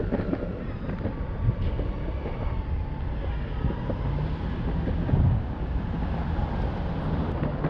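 Wind buffeting the microphone over a steady low street rumble, starting abruptly, with a faint steady whine above it.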